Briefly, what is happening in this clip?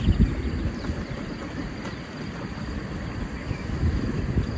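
Outdoor ambience: a low rumble with a few faint, short high chirps.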